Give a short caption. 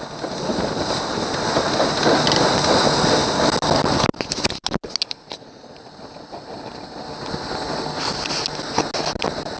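A 70-horsepower outboard motor running a small boat at speed, with wind buffeting the microphone and water rushing and splashing in the wake.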